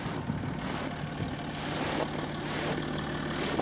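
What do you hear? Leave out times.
Footsteps crunching through snow at a walking pace, over a vehicle engine idling steadily.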